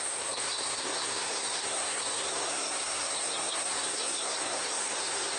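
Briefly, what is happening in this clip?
Rushing mountain stream pouring over rocks, a steady water noise, with a steady high-pitched whine above it and small birds chirping in short bursts now and then.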